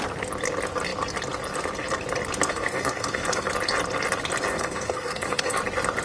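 Engine oil trickling and dripping out of a loosened oil filter into a plastic canister: a steady splashing trickle dotted with many small drips.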